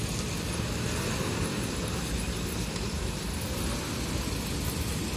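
GAZ-M20 Pobeda's side-valve four-cylinder engine running as the car drives slowly past, a low steady rumble.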